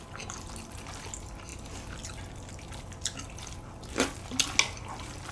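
Wet chewing and slurping of noodles close to the microphone, with a few sharp wet mouth clicks a little after four seconds in.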